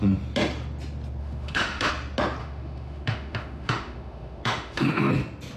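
Metal spoon clinking and scraping against a ceramic bowl while scooping up rice and curry: about nine sharp clicks at irregular intervals.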